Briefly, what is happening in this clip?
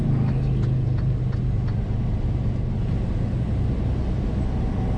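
Semi truck running, a steady low drone of engine and road noise.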